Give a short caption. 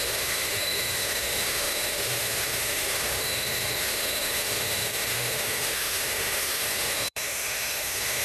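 Eureka Forbes 800-watt handheld vacuum cleaner running steadily with a high motor whine, its nozzle held against an air purifier's grille.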